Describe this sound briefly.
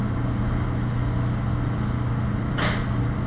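Steady drone of a commercial kitchen's range-hood exhaust fan running over lit gas burners, with a low hum throughout.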